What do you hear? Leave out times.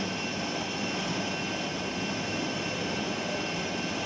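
Tsugami BN20 CNC Swiss-type lathe machining under flood coolant: a loud, steady mechanical whine with several high tones over a constant wash of noise and a low hum.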